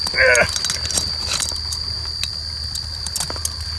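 Pliers clicking against a hook lodged in an alligator gar's throat, a run of sharp clicks in the first two seconds and a few more later, over a steady high insect trill. A short grunt about half a second in.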